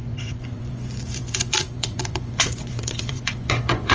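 Steel scissors cutting across a strip of corrugated cardboard: a run of sharp snips and crunches starting about a second in, the loudest two in the middle.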